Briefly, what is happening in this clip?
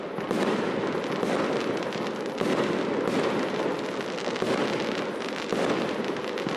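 Aerial fireworks firing in rapid succession, many bangs and pops running together without a pause.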